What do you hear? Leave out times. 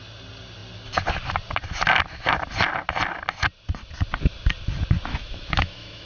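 Railroad ballast regulator working on the track: a steady diesel drone with two long spells of crackling, rattling clatter of ballast stones.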